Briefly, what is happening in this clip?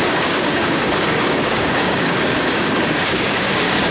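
Freight train rolling past at close range.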